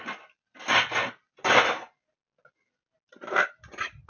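A few short scraping strokes: a small steel measuring cup scooping and rubbing through chilli powder in a steel bowl.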